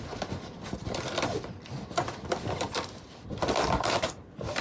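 Handling noise close to the microphone: small objects clattering and rustling as things are rummaged through, with a cluster of loud knocks about four seconds in.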